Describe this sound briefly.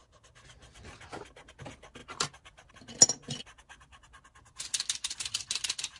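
Oil pastel stick scratching and rubbing over sketchbook paper in soft, intermittent strokes.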